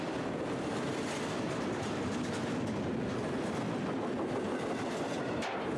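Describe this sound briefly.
Double-stack intermodal well cars rolling past at close range: a steady, loud rumble with steel wheels clacking over the rail joints. One sharper knock comes late on.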